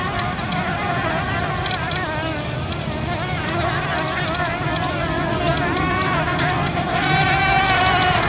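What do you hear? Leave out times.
Several green-eyed flower bees buzzing in flight, their pitches overlapping and wavering.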